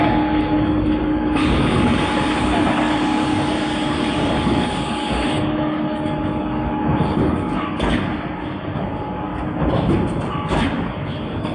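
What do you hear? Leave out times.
RL-6 high-speed automatic blow moulding machine running in production, a continuous mechanical clatter with many rapid clicks and knocks over a steady hum.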